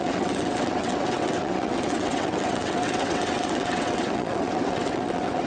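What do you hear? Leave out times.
Steady drone of a ferry under way: the ship's engines running, with a constant hum and a rushing noise over the rumble.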